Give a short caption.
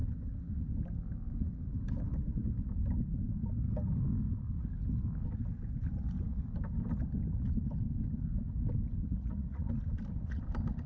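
Wind buffeting the microphone as a steady low rumble, with faint scattered ticks and small water slaps from a kayak on open sea.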